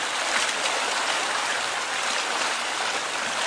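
Steady splashing of pool water from a swimmer's freestyle arm strokes and kicking.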